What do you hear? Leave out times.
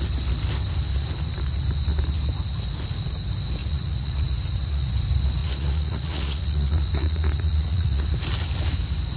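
Insects keep up one steady, high-pitched drone, unbroken throughout, over a low rumble.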